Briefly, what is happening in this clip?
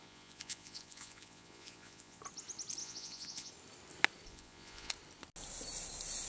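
Garlic cloves peeled by hand: papery skins crackling and tearing in scattered small clicks.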